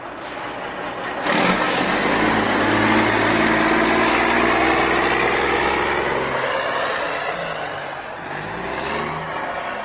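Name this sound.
truck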